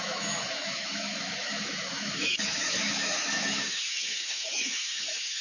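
Compressed air hissing steadily at the air supply hose and filter regulator of a pneumatic control valve actuator, with a click about two and a half seconds in; after that the hiss turns brighter and higher-pitched.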